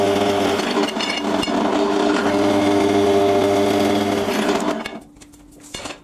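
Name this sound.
drill press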